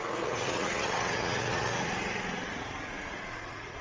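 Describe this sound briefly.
A road vehicle driving past.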